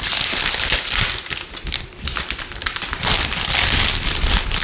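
Thin clear plastic protective wrap being peeled off a new MacBook Pro's aluminium lid, crinkling and rustling in uneven bouts, loudest in the last couple of seconds.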